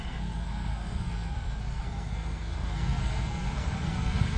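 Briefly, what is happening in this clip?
John Deere 5050D tractor's three-cylinder diesel engine running steadily under load while pulling a tine cultivator through wet soil.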